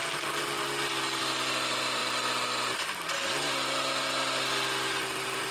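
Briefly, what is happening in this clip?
Kawasaki Z1300's six-cylinder engine running at steady revs under way, heard from on board the motorcycle.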